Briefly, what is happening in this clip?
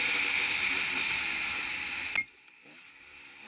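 Enduro dirt bike engine revving up and down as the throttle opens and closes, pitch rising and falling again and again.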